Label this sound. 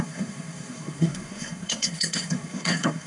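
tool clicks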